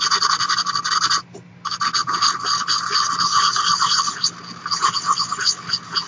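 Rapid back-and-forth scratching of a small sanding stick on the lacquer filling a chip in a porcelain bowl's rim: the final sanding of the middle black lacquer layer before red and gold. There is a short pause about a second in, and a couple of light clicks near the end.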